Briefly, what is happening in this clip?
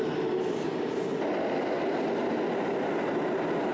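New York City subway trains running through the station.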